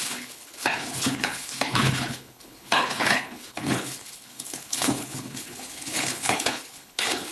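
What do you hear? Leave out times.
Cutlery and dishes clattering.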